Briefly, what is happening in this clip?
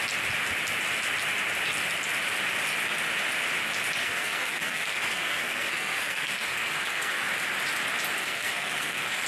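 Steady rain falling, with the fine ticks of individual drops striking close by.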